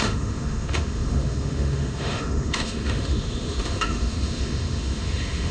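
Naan being flipped and handled in a cast-iron skillet on a portable gas stove: a sharp click about a third of half a second in, then a few lighter taps, over a steady low rumble.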